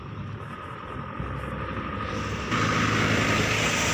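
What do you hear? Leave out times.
A motor vehicle passing close by.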